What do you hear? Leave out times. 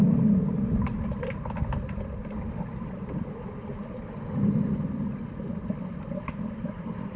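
Underwater sound in a pool, picked up by a submerged camera: a steady low rumble with scattered sharp clicks and knocks.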